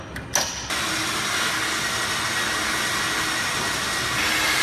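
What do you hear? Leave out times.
Comzu F3313 industrial vacuum cleaner running steadily, sucking up fine white powder through its hose and floor nozzle.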